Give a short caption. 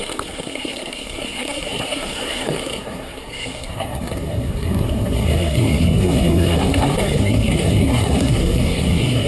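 Wind buffeting the microphone of a camera riding a mountain bike down a dirt forest trail, with the rattle and knocks of the bike over the ground.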